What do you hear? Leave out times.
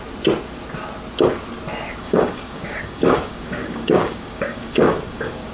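A man gulping down beer from a mug in steady swallows.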